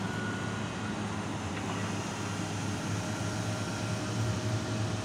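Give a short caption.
Heavy mining machinery running: a steady low diesel-type drone from excavators and haul dump trucks.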